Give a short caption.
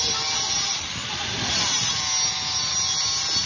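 Handheld angle grinder grinding the edge of a steel wheel rim as the rim spins in a lathe, a continuous scraping hiss that swells and eases several times, with a whine that dips and recovers in pitch.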